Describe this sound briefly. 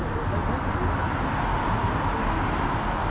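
City road traffic at a wide intersection.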